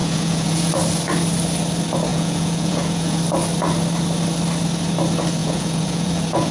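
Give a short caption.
Minced garlic sizzling gently in melted butter in a nonstick wok while a wooden spatula stirs it, scraping and tapping against the pan now and then.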